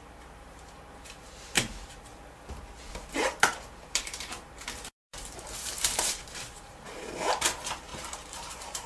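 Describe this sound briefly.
Gloved hands handling trading cards, rigid plastic card holders and a cardboard hobby box: sharp plastic clicks and taps mixed with short bursts of rustling, crinkling and tearing, over a faint steady hum.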